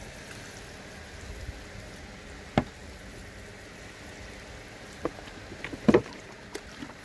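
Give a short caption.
A squeezed two-liter plastic bottle sprinkling liquid feed onto seedling trays: scattered sharp crackles and knocks from the plastic.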